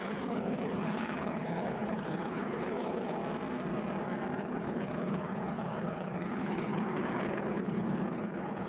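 F-22 Raptor fighter jet's twin turbofan engines running loud and steady as it passes overhead, easing off slightly near the end.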